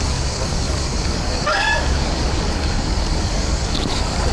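A bird gives one short call about halfway through, over a steady low rumble, with a single click near the end.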